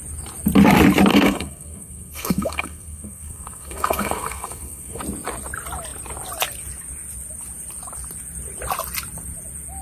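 Shallow paddy water splashing and sloshing as hands reach in and grope for crabs. A loud splash comes about a second in, then a few softer splashes and a sharp click.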